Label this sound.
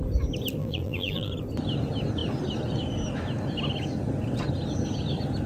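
bird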